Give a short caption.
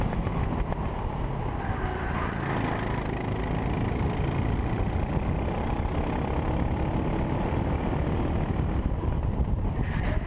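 Racing kart engine at full race pace, heard from on board, its pitch climbing and dropping again and again as it accelerates out of the corners and eases for the next.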